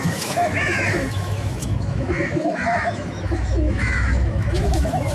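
Crows cawing faintly, about half a dozen short harsh caws spaced roughly a second apart.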